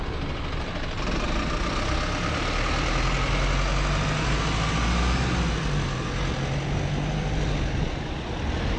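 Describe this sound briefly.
City road traffic heard from the saddle of a bicycle: motor vehicles running and passing close by over a steady low rumble.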